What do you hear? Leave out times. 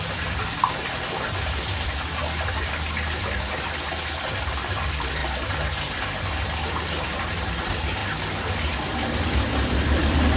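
Steady aquarium water noise, the running and splashing of the tank's water circulation.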